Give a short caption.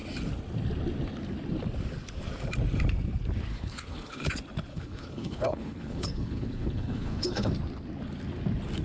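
Mercury outboard motor running steadily at trolling speed, with wind buffeting the microphone. A few sharp knocks and clicks come through it.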